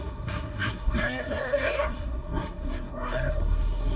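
A dog whining: one long, steady whine lasting about a second, then a shorter one near the end, with faint clicks of hands working in a seedling tray.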